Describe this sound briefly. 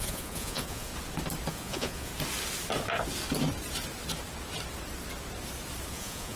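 Small metal clicks and taps from the parts of a Tillotson chainsaw carburetor being handled while its metering-lever fork and spring are fitted.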